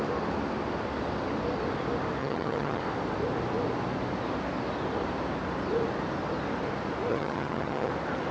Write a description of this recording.
Mountain between "Cerro la Conejera" and "San José de Bavaria" to the northwest of Bogotá. Environment close to the city, wind, birds, barking dogs, motorcycles, buses and cars traveling on the road in the distance.